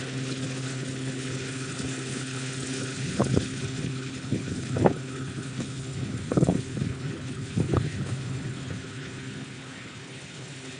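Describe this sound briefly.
Tractor engine running steadily while it drives away with a Niplo MP330 broadcast spreader throwing fertiliser, its even hum fading as it goes.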